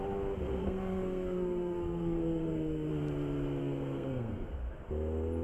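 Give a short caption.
Kawasaki ZX-10R inline-four engine through an SC Project CRT aftermarket exhaust, pulling hard while riding: the revs climb and fall back repeatedly as it works through the gears.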